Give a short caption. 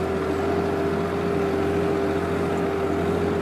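Swaraj 963 FE tractor's diesel engine running steadily under load as it pulls a mouldboard plough through the soil.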